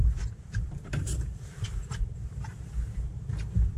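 Steady low rumble of wind and water on a small boat out on the water, with scattered light clicks and knocks.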